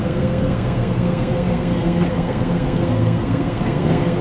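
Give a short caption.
Kintetsu limited express train running out along the station platform.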